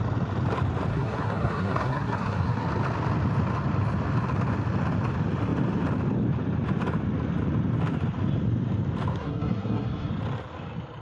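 Motorcycle engine running steadily while being ridden, easing off briefly near the end.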